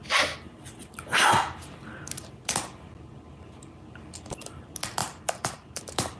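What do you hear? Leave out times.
Sharp key clicks of typing.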